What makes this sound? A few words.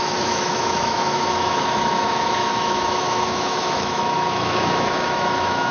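belt sander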